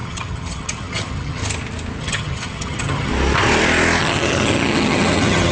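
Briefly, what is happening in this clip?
Light clicks and knocks of metal tongs on trays and plates.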